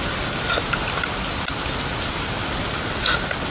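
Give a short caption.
A spoon clicking against a small bowl as soup is eaten: a few short, sharp clicks.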